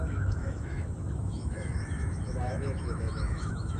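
Crows cawing several times over a low steady rumble, with a few faint higher bird chirps.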